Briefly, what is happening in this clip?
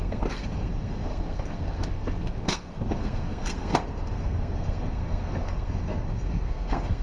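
Train of vintage cabooses and a passenger coach rolling slowly along the track: a steady low rumble with irregular clicks and clanks from the wheels on the rails.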